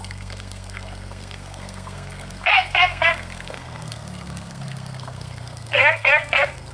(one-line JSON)
{"title": "Green House Hostel, Puli Township - Frogs chirping", "date": "2015-04-28 22:17:00", "description": "Frogs chirping\nZoom H2n MS+XY", "latitude": "23.94", "longitude": "120.92", "altitude": "495", "timezone": "Asia/Taipei"}